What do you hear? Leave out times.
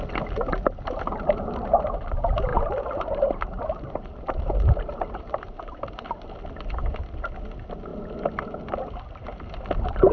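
Muffled sea water heard underwater: continuous gurgling and bubbling with scattered small clicks.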